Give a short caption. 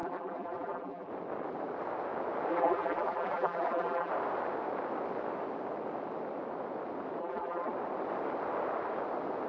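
Wind rushing over the microphone of a camera carried on a small RC plane in flight. It is a steady noise that swells now and then as the plane banks.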